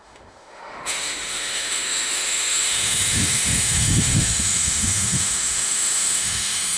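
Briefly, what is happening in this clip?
A 5000 W industrial smoke machine in a flight case firing fog.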